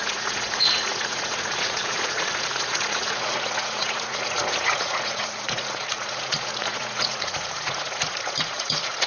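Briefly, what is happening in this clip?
Chicken legs sizzling and bubbling in their juices in a frying pan, with scattered pops.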